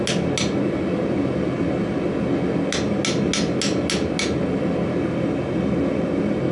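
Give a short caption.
Hammer striking a hand-held chisel as it cuts decorative lines into a hot mild-steel bottle opener on the anvil.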